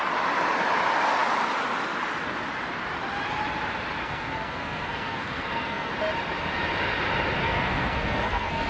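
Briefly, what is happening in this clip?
Jet airliner engine noise that swells and eases.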